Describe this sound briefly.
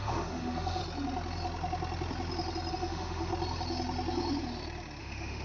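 Diesel engine of a JCB backhoe loader running under load as its front bucket pushes into a heap of soil.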